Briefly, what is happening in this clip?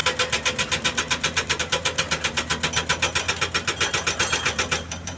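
Heavy diesel engines of a bulldozer and an excavator running steadily.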